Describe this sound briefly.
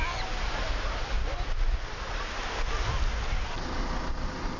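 Wind buffeting the microphone over the surf of the sea on a beach.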